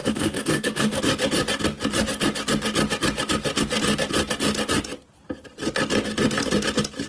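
Carrot being grated on a handheld stainless-steel grater: quick, steady rasping strokes, several a second, with a brief pause about five seconds in.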